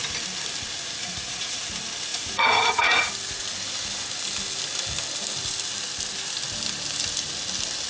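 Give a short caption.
Hot oil sizzling steadily as battered cauliflower florets deep-fry on high heat in a two-handled karahi.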